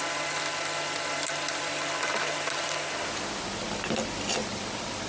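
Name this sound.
hand tools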